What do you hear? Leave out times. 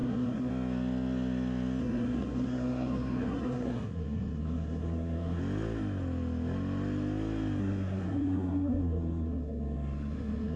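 Off-road vehicle engine running close by at a steady low speed and revved up and back down several times in short blips, as in slow crawling through mud.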